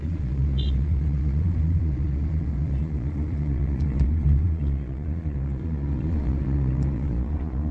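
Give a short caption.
Car driving in traffic, heard from inside the cabin: a steady low engine and road rumble.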